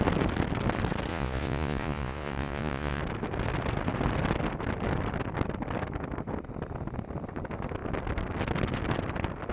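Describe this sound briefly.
Honda NC700 motorcycle on the move, mostly heard as heavy wind rushing over the helmet-mounted microphone, with the bike's running underneath.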